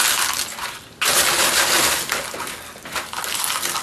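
Coarse orchid potting mix of bark chunks and small stones crunching and clinking as it is scooped by hand and pushed into a small plastic pot. There are two spells of handling, the second starting about a second in and louder.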